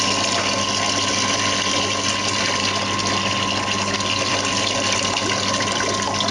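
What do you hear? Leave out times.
Water rushing steadily out through the outlet of a draining tank, with a steady low hum underneath.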